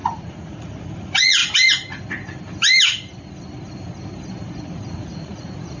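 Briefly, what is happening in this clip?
Alexandrine parrot squawking: short, loud calls, mostly in quick pairs.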